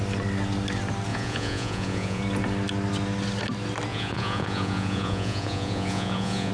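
A few light clicks and knocks from a strap and wooden seat back being fastened to a metal boat frame, over a steady low hum and faint bird chirps.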